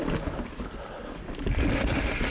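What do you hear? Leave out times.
Mountain bike being ridden over a rough, technical trail: tyres rumbling on the ground with frequent knocks and clatters from the bike over the bumps.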